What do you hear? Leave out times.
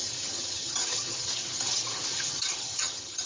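Puri shells deep-frying in hot oil in a steel kadhai, sizzling steadily, with frequent sharp clicks and scrapes of a metal spoon stirring and pressing them against the pan.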